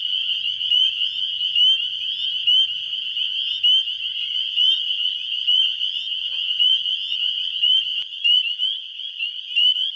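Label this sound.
frog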